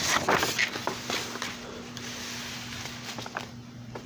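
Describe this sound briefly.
Handling noise.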